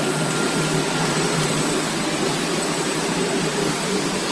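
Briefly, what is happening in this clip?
Automatic folder-gluer for corrugated cardboard boxes running steadily, its belts and rollers carrying blanks through: an even mechanical whirr with a low hum and a faint high whine.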